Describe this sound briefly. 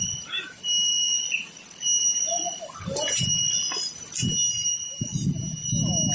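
Cicada calling.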